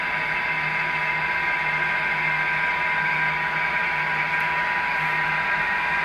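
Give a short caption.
HO-scale model train, an SBB Re 460 electric locomotive with passenger coaches, running past on the track: a steady whirring of motor and wheels with a thin steady tone.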